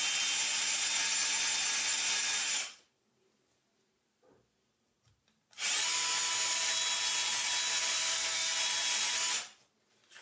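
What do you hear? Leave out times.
Cordless drill driver boring a 10 mm hole through a small wooden part with a metal twist bit, in three runs.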